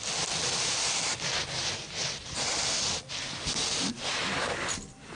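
Rustling and rubbing close to the microphone in uneven stretches, with a single sharp click about three and a half seconds in.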